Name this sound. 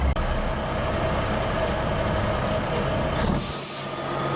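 semi truck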